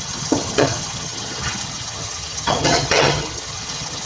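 Black-eyed peas frying in oil and masala in a pot, sizzling steadily, while a wooden spatula stirs and scrapes through them. There are a couple of short scrapes in the first second and louder scrapes around three seconds in.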